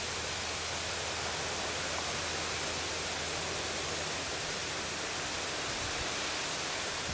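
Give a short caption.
Steady, even outdoor background hiss with a low hum through the first two-thirds and a few faint ticks.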